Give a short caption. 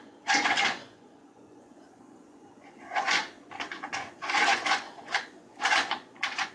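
Pine cones being handled and turned on a metal oven tray: short scrapes and knocks of cone scales against the tray and each other, in three clusters, over a faint steady hum.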